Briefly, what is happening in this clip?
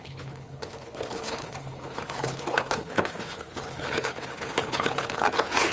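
Clear plastic packaging and a cardboard box being handled as a diecast model car is unpacked.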